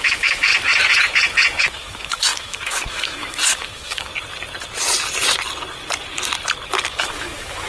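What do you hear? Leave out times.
Close-up eating sounds: chewing and crunching of roast chicken, with scattered short mouth clicks.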